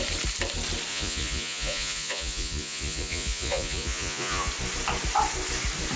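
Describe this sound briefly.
Chicken drumsticks sizzling and frying in hot olive oil in a steel paella pan as they brown, a steady hiss with occasional small ticks and pops. The sound starts abruptly just after a brief gap.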